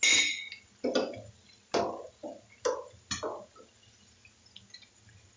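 A metal slotted spoon knocking against a frying pan while fried potato fritters are lifted out of the oil: one sharp ringing clink, then five duller knocks over the next three seconds.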